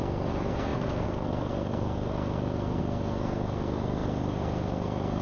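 A 2020 Harley-Davidson Road Glide's Screamin' Eagle 128 V-twin, through a 2-into-1 exhaust, running at highway speed as the throttle is rolled on to just past 3,000 rpm, where it sputters and loses a little power. The rider puts this down to the newly built engine being in dire need of a tune.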